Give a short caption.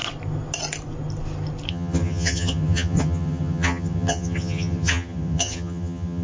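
Metal spoon stirring raw chicken pieces in a sauce marinade in a ceramic bowl.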